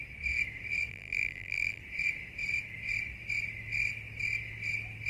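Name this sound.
chirping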